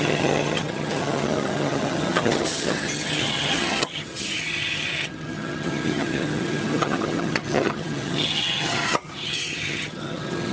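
Milwaukee M12 cordless electric blind-rivet tool pulling rivets. Its motor gives several short whirs, each under a second, with two sharp snaps, one about four seconds in and one about nine seconds in. Voices murmur in the background.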